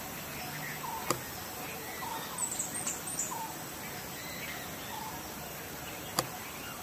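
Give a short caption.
Outdoor ambience of scattered short bird chirps and calls over a steady background hiss.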